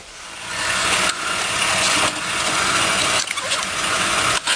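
Plastic clicks and knocks of a car's interior trim being handled. The glove box latch clicks open at the start, and scattered clicks follow as hands move over the dash and the sun visor's vanity mirror cover, over a steady low hum.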